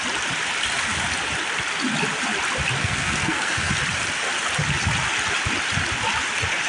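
Rain-swollen stream in flood, rushing and splashing over rocks: a steady rush of water with irregular low rumbles underneath.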